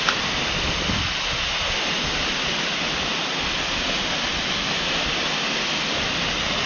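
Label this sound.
waterfall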